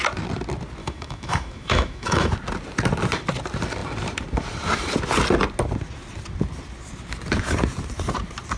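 Unboxing handling noise: a coiled cable, a cardboard box and a folded paper quick start guide being lifted out and unfolded. Scattered rustles, scrapes and light taps, the sharpest a couple of clicks about one and a half seconds in, with more paper rustling near the end.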